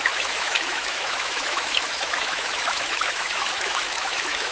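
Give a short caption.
A small waterfall running steadily with light rain falling, the two blending into one even rush of water with scattered faint drop ticks.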